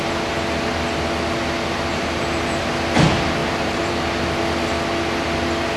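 Steady hum of fire engines' diesel engines idling in the station bays, several fixed tones over a low rumble. A single short, sharp knock about three seconds in.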